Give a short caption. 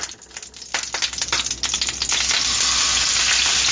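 Flour batter frying in hot coconut oil in a stainless steel pan.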